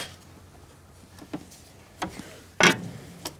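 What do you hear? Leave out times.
Scattered metallic clicks, clinks and knocks of hand tools and throttle-linkage parts being worked on a diesel engine.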